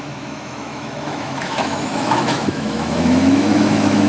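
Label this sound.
garbage truck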